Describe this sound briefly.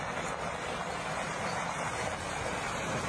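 Semi truck's diesel engine running under load, with a steady rushing noise from its wheels churning on the icy road.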